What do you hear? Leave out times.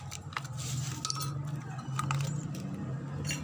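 Scattered light metal clinks and taps as a gas-kit pressure reducer's metal housing and screws are handled and worked with a screwdriver, over a steady low engine hum.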